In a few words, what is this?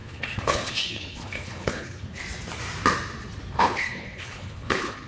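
pickleball paddle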